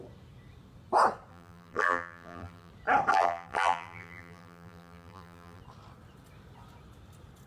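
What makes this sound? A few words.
dog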